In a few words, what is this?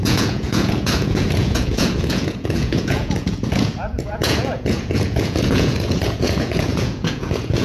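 paintball marker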